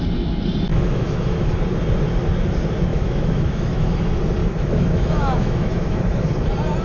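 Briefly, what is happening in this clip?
Steady road and engine rumble heard from inside a vehicle's cabin at highway speed.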